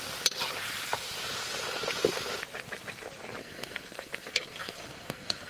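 Palak (spinach) puri deep-frying in hot sunflower oil in a wok, a steady sizzle with scattered small pops and crackles. The sizzle drops a little quieter about two and a half seconds in.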